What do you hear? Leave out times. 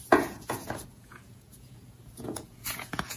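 Baseball cards and wrapped card packs being handled on a table: several short rustles and light taps.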